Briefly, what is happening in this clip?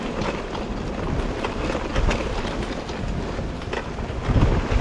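Wind buffeting a handlebar-mounted action camera's microphone as a mountain bike rolls over a grassy double-track, with tyre noise and scattered clicks and rattles from the bike.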